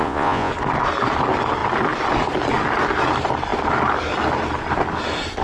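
Fat-bike tyres (4.8-inch) crunching over loose dirt and gravel on a slow, hard uphill climb, with the rider's laboured breathing in pulses about once a second. A low thump near the end as the climb stalls.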